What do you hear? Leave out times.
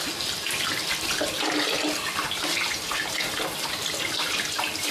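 Tap water running into a stainless-steel kitchen sink while a whole silver catfish is rinsed and rubbed by hand under the stream.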